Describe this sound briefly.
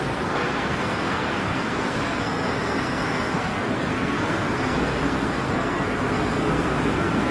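Distant rumble of a long freight train behind an electric locomotive, approaching and growing slowly louder, over a steady bed of city traffic noise.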